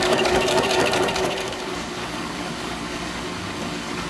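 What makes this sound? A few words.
sewing machine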